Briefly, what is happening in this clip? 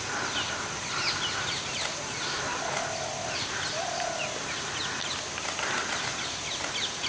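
Birds calling and chirping repeatedly over a steady high hiss, with a few sharp clicks.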